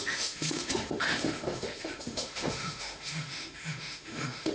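A pug puppy and a small black-and-tan puppy playing: irregular short scuffles and clicks with snuffling noises, no barking.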